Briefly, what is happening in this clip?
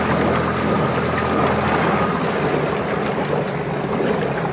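Suzuki outboard motor running at trolling speed.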